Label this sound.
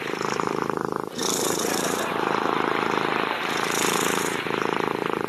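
cat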